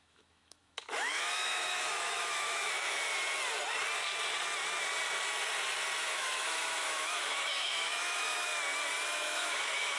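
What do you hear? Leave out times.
Stihl MSA 200 C battery chainsaw cutting through a stump of very hard she-oak.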